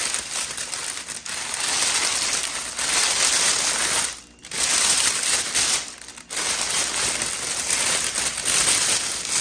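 Clear plastic oven bag crinkling and rustling as it is handled and drawn around a ham, with two brief pauses about halfway through.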